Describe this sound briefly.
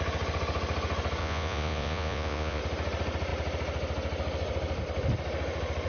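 Suzuki Skywave 250 scooter's single-cylinder four-stroke engine idling steadily.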